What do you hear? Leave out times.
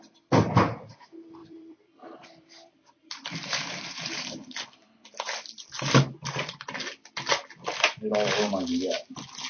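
Foil wrappers of baseball card packs being torn open and crinkled by hand, with cards handled and shuffled.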